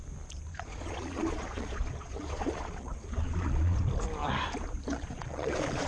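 Kayak paddle strokes: the double-bladed Vibe paddle dipping and pulling through the water with splashing swishes, a stroke every second or so, the loudest about two-thirds of the way through.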